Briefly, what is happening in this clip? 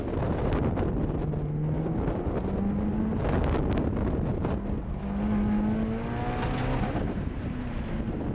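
Mitsubishi Lancer Evolution's turbocharged four-cylinder engine heard from inside the cabin on an autocross run, its revs repeatedly rising and falling with throttle and gear changes, over road and wind noise.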